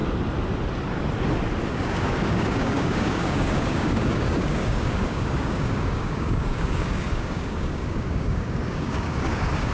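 Sea waves washing in, with wind buffeting the microphone in a steady low rumble.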